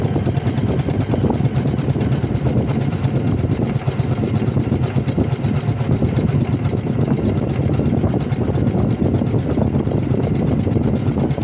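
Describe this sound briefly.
Embroidery machine stitching steadily: a fast, even run of needle strokes over the hum of its motor.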